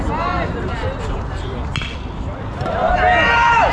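A baseball bat strikes the pitched ball about two seconds in: one sharp, short crack. About a second later people start shouting loudly as the batter runs.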